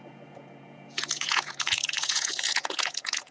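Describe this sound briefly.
A few faint clicks.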